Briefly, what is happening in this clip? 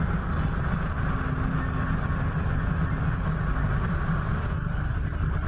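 Helicopter in cruise flight heard from a GoPro mounted on its nose: a steady din of rotor, engine and wind noise, sped up to double speed.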